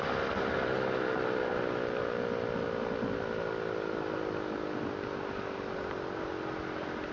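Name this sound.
siren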